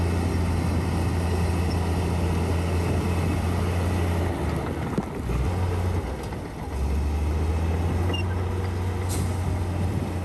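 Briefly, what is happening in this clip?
Diesel engine of heavy earthmoving machinery running with a steady low drone, which dips and picks up again a few times.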